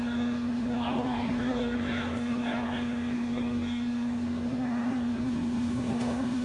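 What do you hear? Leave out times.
Steady low electrical hum of warehouse refrigeration equipment, with faint voices talking over it.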